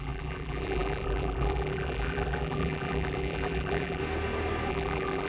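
Vespa GTS 300 Super Sport scooter's single-cylinder four-stroke engine running while riding along; its note grows louder about half a second in, then holds steady.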